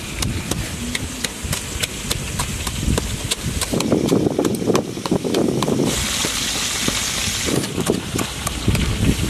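Wooden pestle pounding chilies, garlic and salt in a coconut-shell bowl: steady knocks, about two to three a second, turning into wetter mashing and grinding partway through. A steady hiss joins for about two seconds after the middle.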